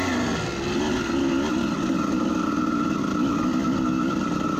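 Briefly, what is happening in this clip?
Honda CR250R's two-stroke single-cylinder engine being ridden hard, the revs rising and falling continuously.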